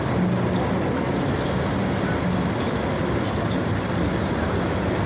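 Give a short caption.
City street traffic: a heavy vehicle's engine running close by over steady road noise.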